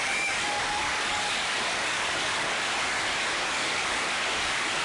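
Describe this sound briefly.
A room full of people applauding steadily for nearly half a minute.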